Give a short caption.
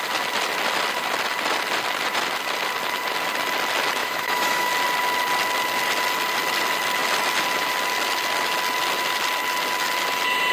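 Military helicopter in flight heard from inside the cabin: rotor and turbine noise as a dense, steady rush.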